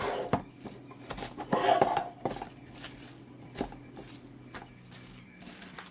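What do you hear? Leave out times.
Hands lifting seasoned napa cabbage from a stainless steel bowl and packing it into a plastic kimchi container.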